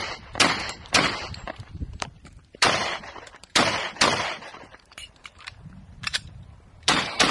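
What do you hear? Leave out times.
Pistol shots fired in several quick strings, a dozen or more sharp cracks with short pauses between the strings.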